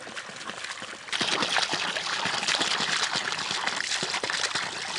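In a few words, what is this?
pouring water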